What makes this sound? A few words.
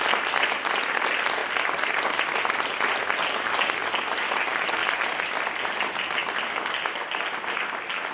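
audience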